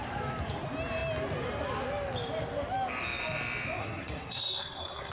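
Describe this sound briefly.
Basketball game on a hardwood gym floor: the ball bouncing as it is dribbled, with short high squeaks of sneakers on the court, all echoing in a large hall over spectators' voices.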